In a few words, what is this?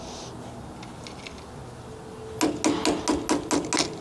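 ratchet wrench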